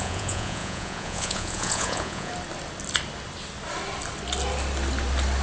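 Fingers squishing rice and curry together on a steel plate, with small scattered clicks, then a handful taken into the mouth and chewed. A low rumble comes in about four and a half seconds in.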